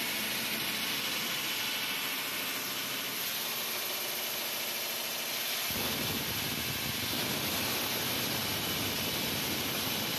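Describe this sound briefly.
Concrete wall saw running steadily with a loud, even whine and grinding noise.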